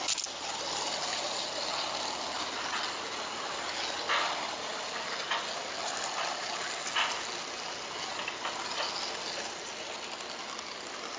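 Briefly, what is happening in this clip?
An HO-scale model train running along its track, heard from on board: a steady rattle of small wheels and motor over the rails. A few louder clicks.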